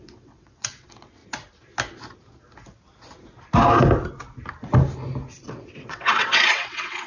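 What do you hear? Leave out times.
Small metallic clicks and taps of a screw and hex key being worked on a Kel-Tec KSG shotgun's accessory rail while a forward grip is fitted.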